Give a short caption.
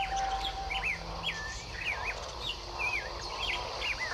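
Birds chirping rapidly.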